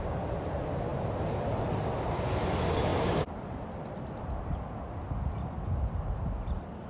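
Outdoor road traffic noise that swells as a vehicle draws near, cut off suddenly about three and a half seconds in. After that a quieter outdoor background with a few faint, short, high chirps.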